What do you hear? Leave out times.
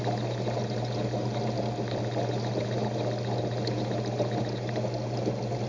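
Steady splashing of running water circulating in a goldfish aquarium, with a constant low hum underneath.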